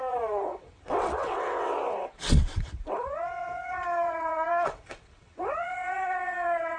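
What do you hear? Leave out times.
Kitten yowling in three long, drawn-out cries, with a noisy hiss-like stretch between the first two.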